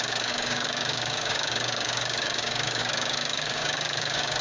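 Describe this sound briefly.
Movie projector running: a steady, fast, even mechanical clatter.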